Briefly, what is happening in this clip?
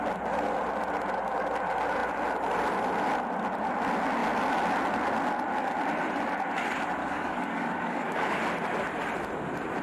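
Tram running at speed, heard from inside: a loud, steady rolling noise of steel wheels on the rails, with a few sharper clacks here and there.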